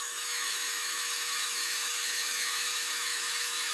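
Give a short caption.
Short handling knocks and clatter.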